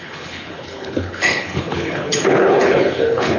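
Indistinct, off-microphone voices in a large hall, a little louder in the second half, with a few sharp clicks and knocks.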